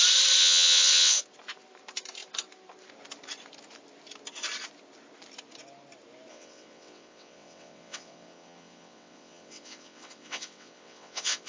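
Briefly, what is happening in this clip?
Magnetic drill press motor spinning up.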